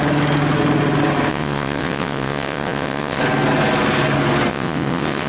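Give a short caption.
LAPD Airbus AS350 helicopter circling overhead, its rotor thudding steadily along with the turbine.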